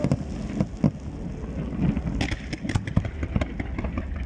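Fireworks going off, with scattered sharp pops and crackles over a steady low rumble.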